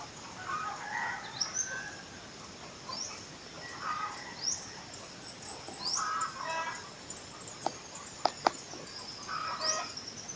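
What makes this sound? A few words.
chicken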